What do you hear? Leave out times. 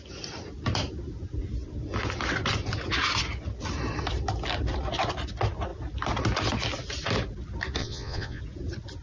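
Paper and cardboard packaging handled by hand: scattered scrapes, rustles and small taps as inserts and the paper-wrapped charger are lifted out of the box tray.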